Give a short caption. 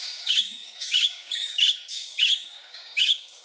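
Budgerigar flock chatter.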